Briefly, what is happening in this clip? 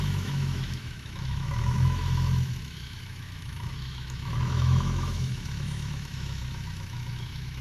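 JCB backhoe loader's diesel engine running.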